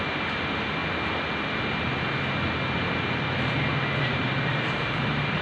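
Steady rushing background noise with a faint constant high whine; a low hum joins about one and a half seconds in.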